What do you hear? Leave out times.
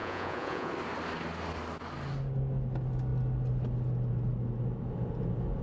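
MazdaSpeed3's turbocharged four-cylinder engine and exhaust driving on a road: first a noisy stretch of passing car and road noise.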